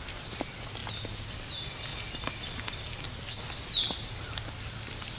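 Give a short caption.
Steady high-pitched insect chorus of crickets.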